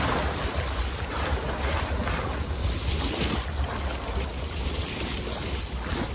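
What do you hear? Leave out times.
Water waves splashing.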